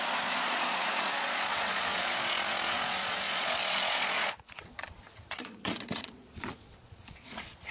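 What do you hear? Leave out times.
Electric reciprocating saw cutting through lamb bone to separate the shank from the shoulder roast.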